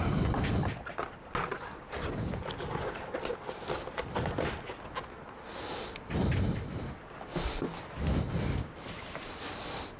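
Workbench handling noise: scattered light clicks and knocks, with brief rustles, as gloved hands move tools and the tablet about on the bench.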